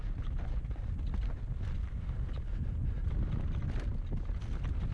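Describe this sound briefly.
Wind buffeting the microphone of a helmet-mounted camera during a fast mountain-bike descent, a loud steady low rumble, with frequent small knocks and rattles from the bike running over a rocky dirt trail.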